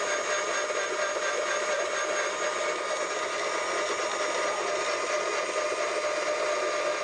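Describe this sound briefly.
Battery-powered EggMazing egg decorator spinning an egg: its small motor gives a steady whine with several even tones that holds throughout, while a marker is held to the turning egg.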